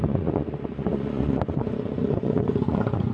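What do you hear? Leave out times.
Wind buffeting the microphone on a moving Honda Beat scooter, with the scooter's small engine and road noise running underneath.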